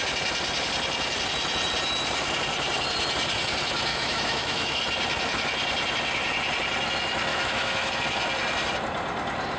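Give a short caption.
Portable circular sawmill blade cutting through a log.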